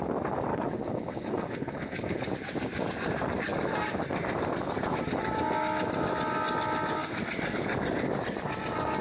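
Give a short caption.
Passenger train running at speed, heard from a coach window: a loud rumble and rail noise with rapid clicking of wheels over the track. The WDM3D ALCO diesel locomotive's engine chugs ahead.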